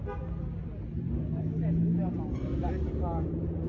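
A vehicle engine running close by, swelling for a second or so partway through, under the faint talk of people standing around.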